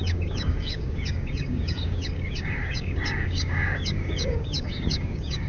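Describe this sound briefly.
Partridge chicks peeping: a near-constant run of fast, thin, high peeps.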